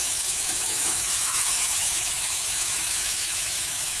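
Tangra fish and masala sizzling steadily in a kadai on the flame while a spatula stirs them gently through; an even frying hiss.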